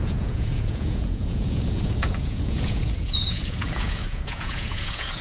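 Steady low rumble of wind buffeting the microphone over open water, with a short, high gull call about three seconds in.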